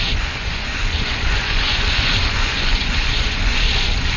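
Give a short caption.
Wind buffeting the microphone of a bike-mounted camera on a fast road-bike descent: a loud, steady rush with a heavy low rumble.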